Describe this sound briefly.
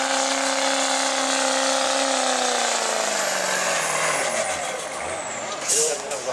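Dodge Ram's Cummins turbo-diesel pulling hard under load, its engine note holding.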